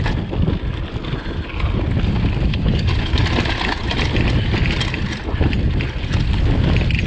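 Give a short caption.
Mountain bike tyres and frame rattling over rough dirt singletrack, with frequent knocks, under steady wind buffeting on the action camera's microphone.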